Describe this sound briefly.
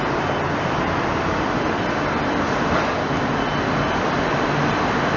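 Steady city traffic noise, with a Taipei Metro train running along the elevated viaduct and passing underneath.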